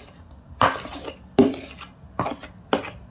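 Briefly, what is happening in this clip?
Metal spoon knocking and scraping against a plastic mixing bowl and a clear serving bowl as thick creamy fruit salad is scooped out.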